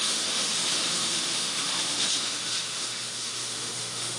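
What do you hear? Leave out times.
Hasatsan DP 700 T wood chipper, driven by a tractor, chipping branches.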